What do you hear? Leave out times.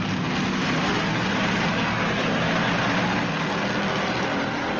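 A pack of small pickup race trucks running at speed around an oval, their engines blending into a loud, steady mix of engine noise.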